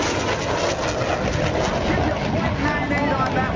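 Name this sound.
jet aircraft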